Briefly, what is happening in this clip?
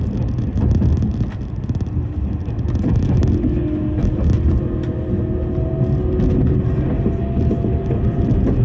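Electric train running, heard from inside the carriage: a steady rumble of wheels on rail with irregular knocks.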